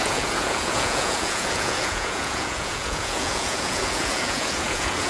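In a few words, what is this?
ocean waves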